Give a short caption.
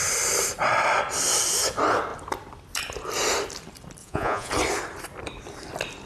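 Close-miked eating by hand: wet open-mouth chewing of rice, lip smacks and sucking on food-covered fingers, with breathing between mouthfuls. The sounds come in irregular bursts with short pauses.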